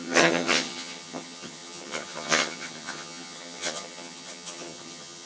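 Light plastic clicks and clacks of model railway rolling stock being handled on the track: a cluster of clacks about half a second to half a second in, then single clicks a few times.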